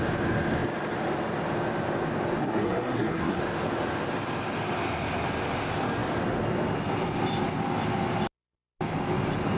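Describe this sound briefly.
Steady drone of the ferry's engines mixed with wind rushing over the microphone on the open deck.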